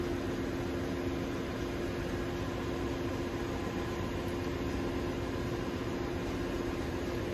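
Ship's engine-room machinery running: a steady, even drone with two low hums held under it.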